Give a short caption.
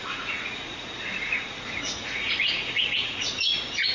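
Small birds calling in bursts of quick high chirps.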